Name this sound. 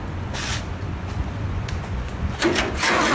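impact wrench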